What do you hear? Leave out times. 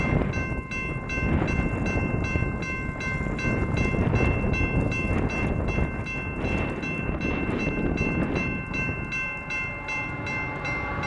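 Railroad crossing warning bells ringing on and on in a fast, even rhythm, over a loud, uneven rumbling noise.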